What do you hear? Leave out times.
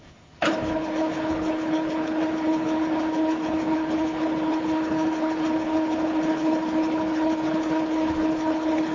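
Epson WorkForce WF-2910 inkjet printer's motor running with a steady whine during its ink-charging maintenance cycle after cartridge replacement.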